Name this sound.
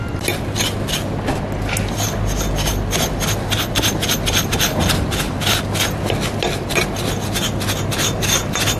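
brush scrubbing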